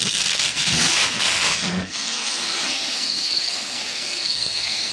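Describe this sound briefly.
A hammer driving nails into plywood with quick taps.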